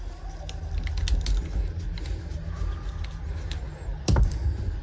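Screwdriver working out the screws of an Oleo-Mac chainsaw's plastic starter cover: small scattered clicks and ticks, with one louder knock near the end.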